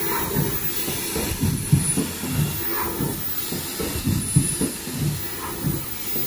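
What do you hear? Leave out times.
Automatic folding face-mask machine with valve welding, running in continuous cycles: a fast rhythmic mechanical clatter with a steady hiss.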